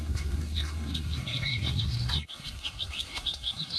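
Small birds chirping in quick, short, high notes, several a second, over a faint low rumble that cuts off about halfway through.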